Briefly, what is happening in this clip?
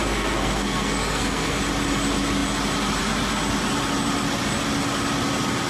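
Construction machinery engines running steadily.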